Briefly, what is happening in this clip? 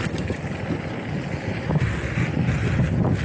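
Wind buffeting an action camera's microphone during a mountain bike ride, over tyre rumble and scattered knocks and rattles from the bike on rough ground.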